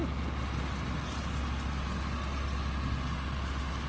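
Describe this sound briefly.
Feral pigeons cooing around the feeding spot over a steady low rumble.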